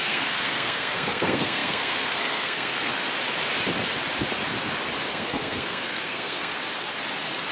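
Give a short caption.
Heavy thunderstorm rain pouring down, a steady dense hiss of rain.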